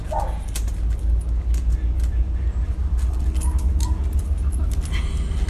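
A dog moving about at close range, with scattered light clicks and metallic jingling over a steady low hum.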